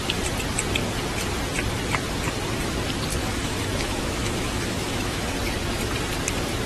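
A domestic cat licking and lapping pureed chicken off a paper plate, making soft, irregular wet clicks over a steady low room noise.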